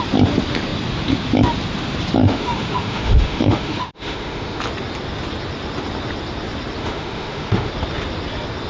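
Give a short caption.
Pigs grunting among scattered short knocks and clatter.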